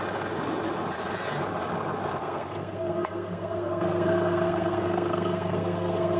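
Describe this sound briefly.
Metal lathe running and turning down aluminium bar stock, a steady machining noise of spindle and cutting tool.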